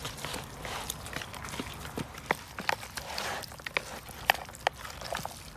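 Hands mixing raw lamb chunks in a wet marinade in a bowl, making irregular short clicks and smacks.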